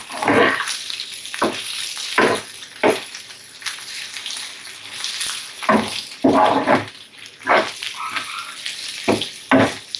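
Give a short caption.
Chopped vegetables sizzling in a frying pan as a slotted metal spatula stirs the spices through them. The steady high sizzle is broken by irregular scrapes and knocks of the spatula against the pan.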